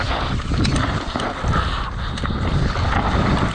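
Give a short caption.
Wind buffeting the microphone over the rumble of a mountain bike riding down a rough trail, with a few scattered knocks.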